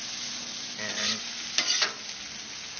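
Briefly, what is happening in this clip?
Onions and pickled cactus sizzling on a gas flat-top griddle.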